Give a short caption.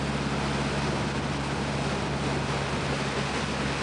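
Motorboat under way: a steady engine drone under the rush of water and wind buffeting the microphone.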